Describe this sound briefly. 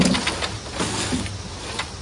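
Honda walk-behind self-propelled mower being tipped back onto its wheels and rolled back and forth by its handle: a run of clunks, knocks and wheel rattles. The rolling tests the rear-wheel drive, which drags when the mower is pulled backwards.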